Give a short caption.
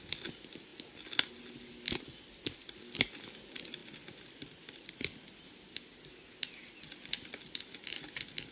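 Golf driver striking a ball off the tee.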